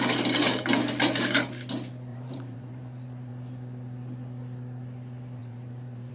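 A metal spoon scraping and clinking against a stainless steel pot as cheese sauce is stirred, for about two and a half seconds. After that only a steady low hum is left.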